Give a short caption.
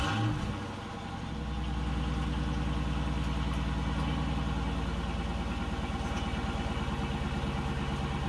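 A 2013 Jeep Grand Cherokee engine is heard through its exhaust, which has had the factory suitcase muffler removed and an X-pipe fitted. The engine catches with a brief flare and settles into a steady idle.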